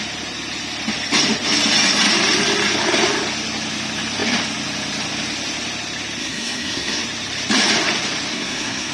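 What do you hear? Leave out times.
Mini excavator's diesel engine running with a steady low drone, with several sudden bursts of hissing noise over it while it works.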